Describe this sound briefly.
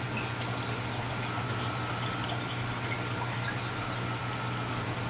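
Reef aquarium water running steadily, trickling and splashing with scattered small drips, over a constant low hum.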